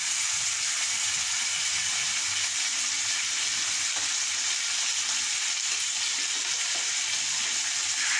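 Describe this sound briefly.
Hot fat and red chilli sauce sizzling in a steel pan over a gas flame: a steady, even hiss.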